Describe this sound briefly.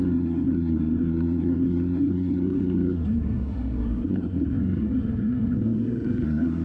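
ATV engine running steadily under throttle while riding off-road.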